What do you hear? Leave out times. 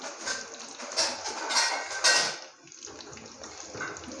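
Hollowed-out bitter gourds (karela) deep-frying in oil in an aluminium wok on a very low flame: a steady sizzle and bubble.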